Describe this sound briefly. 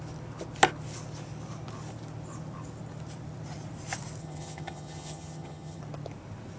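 Scattered small clicks and light knocks of hand-work with a screwdriver on the plastic headlight housing of an ATC.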